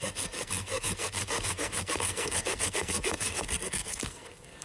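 A small pine stem being sawn through by hand, in quick, even back-and-forth strokes, about eight a second, that stop shortly before the end.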